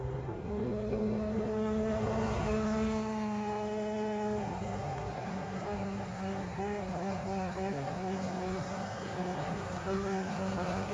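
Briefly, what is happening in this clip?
Diesel pickup engine of a Pro Street class pulling truck running at high revs under load during a sled pull.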